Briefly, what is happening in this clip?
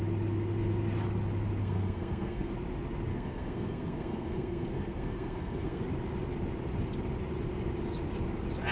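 Cabin noise of a Pontiac Grand Prix at steady cruise.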